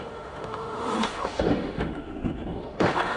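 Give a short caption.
Skateboard wheels rolling on concrete.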